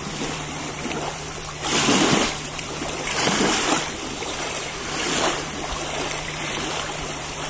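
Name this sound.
waves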